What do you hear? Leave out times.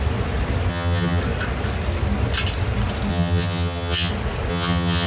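Light, scattered metallic clicks and clinks as a nut is threaded by hand onto a toilet tank bolt under the porcelain tank.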